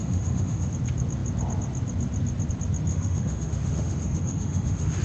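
A cricket chirping steadily, a high pulse repeating about eight times a second, over a low background rumble.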